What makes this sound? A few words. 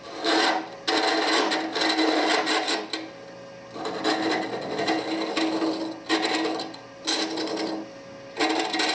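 wood lathe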